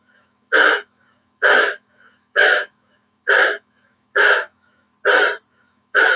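A woman doing dog breath (lion breath) pranayama: short, forceful exhalations through the wide-open mouth with the tongue stretched out, about one a second in a steady rhythm, with silence between them.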